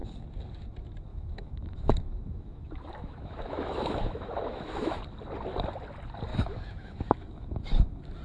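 Spinning fishing reel and rod being handled, with a few sharp clicks. A noisy rush of outdoor wind and water from about three to six and a half seconds in.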